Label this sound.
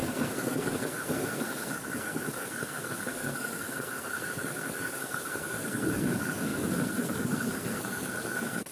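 thunderstorm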